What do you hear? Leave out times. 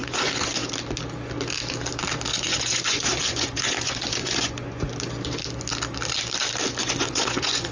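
Foil trading-card pack wrappers crinkling and tearing as packs are opened one after another, in repeated bursts.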